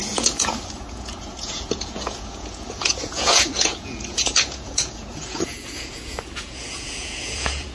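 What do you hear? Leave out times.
Irregular small clicks and brief rustles of a Shiba Inu moving about close by, its claws ticking on the floor and its fur brushing near the microphone.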